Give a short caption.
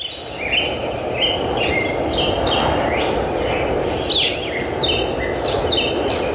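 Birds chirping and calling over and over in short, quick falling notes, over a steady even rush of background noise.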